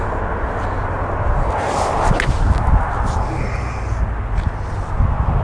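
A golf club swishing through a full swing and striking a ball off an artificial-turf hitting mat: a short rising whoosh, then a single sharp crack of impact just under two and a half seconds in.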